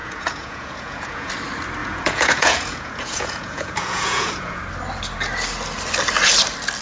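Packaging handled on a desk: clear plastic lure boxes and a cardboard box being moved and opened, with rustling and a few sharp clicks and knocks, the loudest about two seconds in.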